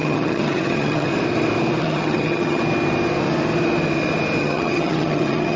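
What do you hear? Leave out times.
Cable car station machinery running: a dense steady rumble carrying a constant hum and a high whine.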